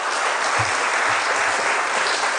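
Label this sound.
audience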